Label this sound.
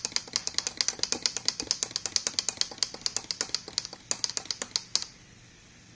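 spoon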